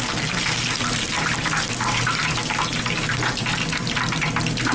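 Hot oil sizzling in an iron pan as pieces of scorpionfish deep-fry in their second frying: a steady sizzle with many small crackles, a little quieter near the end.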